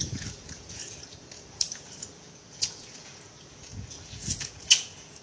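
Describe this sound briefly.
People eating fish and rice by hand: scattered small clicks and smacks of chewing.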